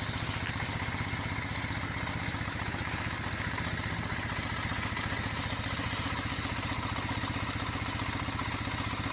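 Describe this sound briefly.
1983 Kawasaki KZ440 LTD's parallel-twin engine idling steadily.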